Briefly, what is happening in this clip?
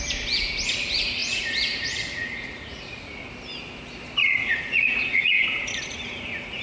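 Small birds chirping and chattering in repeated bursts over a faint steady hum.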